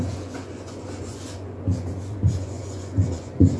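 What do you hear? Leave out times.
Felt-tip marker writing a word on a white board: irregular short scratches and taps of the tip as the letters are drawn, over a steady low hum.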